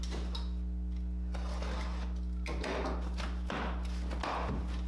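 Cardboard shipping box being handled and opened by hand: a few light knocks, then scraping and tearing of packing tape and cardboard flaps in short bursts from about two and a half seconds in, over a steady electrical hum.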